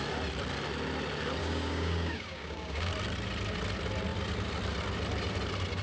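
Twin Hemi engines of a modified pulling tractor idling at the end of a pull. They dip briefly with a falling note about two and a half seconds in, then run steadily and fade out near the end.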